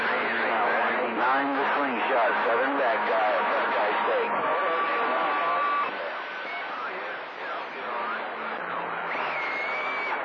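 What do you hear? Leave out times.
CB radio receiving long-distance skip on channel 28: several voices talk over one another through static and fading, too garbled to follow.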